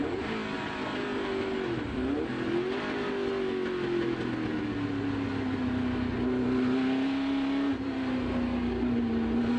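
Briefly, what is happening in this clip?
Ford GT40 Mk1's V8 racing engine heard from inside the cockpit under full throttle.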